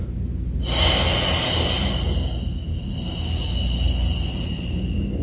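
One long, audible exhale as a person curls up from lying to sitting in a Pilates roll-up. It starts about half a second in and fades away over some five seconds, over a steady low room hum.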